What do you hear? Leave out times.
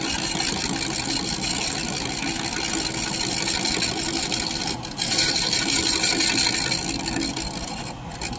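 Large scraper cutting the face of a spinning maple disc on a wood lathe.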